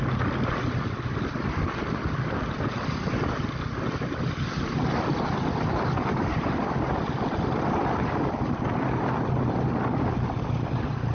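Wind buffeting the microphone: a continuous rushing noise over a steady low hum.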